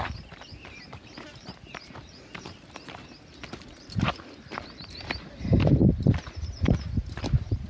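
Footsteps and scuffs on a dry dirt path, an uneven run of short knocks that grows louder and heavier over the last two seconds or so.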